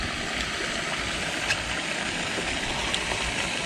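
Steady outdoor background noise, an even hiss with no distinct source, broken by a few faint ticks.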